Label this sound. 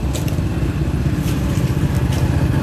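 vehicle engine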